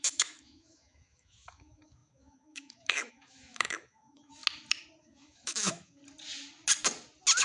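Indian ringneck parakeet making short, sharp hissing and clicking sounds about a second apart, coming thicker and louder near the end.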